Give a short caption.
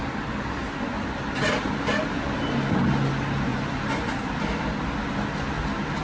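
Steady background rumble with a few short knocks.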